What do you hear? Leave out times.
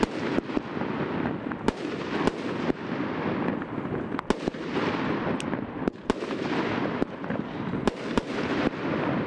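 Many fireworks going off at once: a steady din of crackling, with frequent sharp bangs throughout and no let-up.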